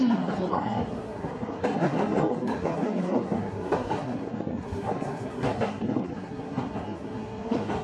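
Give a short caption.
A 209 series electric train braking into a station and drawing to a stop. The wheels click over rail joints and points, the clicks spacing out, while the running noise fades steadily.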